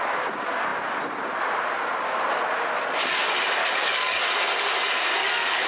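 Freight cars, a covered hopper among them, rolling slowly along the rails during switching: steady rumble and clatter of steel wheels on track. A steady hiss sets in sharply about three seconds in.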